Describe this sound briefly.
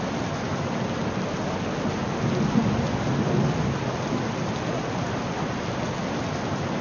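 Steady heavy rainfall, a continuous even hiss.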